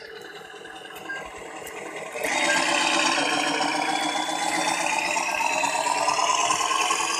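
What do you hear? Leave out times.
Motor and gearbox of a rock-loaded radio-controlled Hino 700 dump truck whining and grinding as it crawls through mud.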